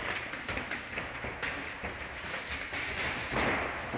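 Boxing sparring: gloved punches landing on gloves and headgear, and feet moving on the ring canvas. A quick, uneven run of impacts, the loudest about three and a half seconds in.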